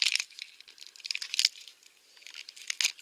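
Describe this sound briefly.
Thin plastic wrapping being crumpled and torn open by hand. It comes in crackling, crinkling bursts with sharp clicks, broken by two short pauses.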